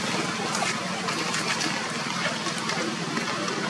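Steady outdoor background hiss with a low hum, and a few faint clicks.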